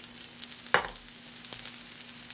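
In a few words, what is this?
frying tofu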